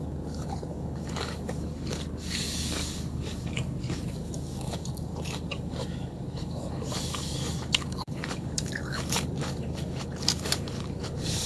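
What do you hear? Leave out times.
Someone chewing and crunching food close to the microphone: irregular sharp crunches and mouth clicks, with a few longer crackly crunches.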